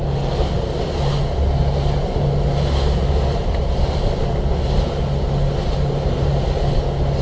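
Boat engine running steadily a little above idle, with wind blowing on the microphone.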